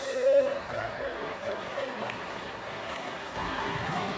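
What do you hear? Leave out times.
Scania L113CRL city bus with its Scania DSC11 diesel engine, running and pulling away, its engine note rising as it accelerates, in a few short cuts.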